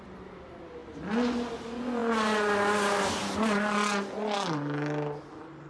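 Tuned Nissan GT-R's twin-turbo V6 accelerating hard past at close range, its pitch climbing to a loud peak. It drops in a step near the end, as at a gear change, then fades as the car pulls away.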